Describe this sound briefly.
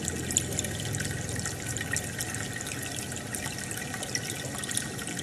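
Aquarium water bubbling and trickling steadily from an air stone or filter, with many small pops of bursting bubbles.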